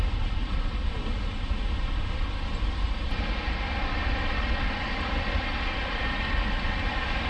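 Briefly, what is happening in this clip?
Wind rushing over the microphone of a camera mounted on a hang glider's wing in flight.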